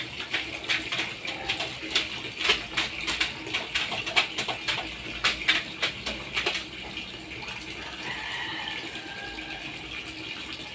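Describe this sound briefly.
Light clatter and splashing of plastic containers being washed by hand in a basin, with a bird cooing steadily behind.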